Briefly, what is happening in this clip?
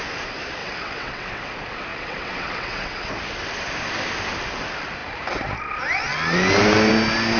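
Airflow noise rushing over the wing-mounted keychain camera's microphone as the HobbyKing Walrus glider flies with its motor quiet.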